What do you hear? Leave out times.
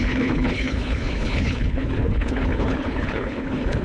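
A mountain bike rolling fast down a rocky dirt trail: steady rumble of wind on the microphone and knobby tyres on loose stones, with the bike rattling over the rough ground. A steady low hum runs under it.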